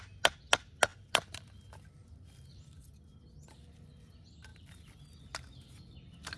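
Bushcraft knife splitting a stick of kindling on a wooden chopping block: sharp, evenly spaced wooden knocks, about three a second, that stop about a second in. Later come two lighter wooden clacks as split sticks are laid on a pile.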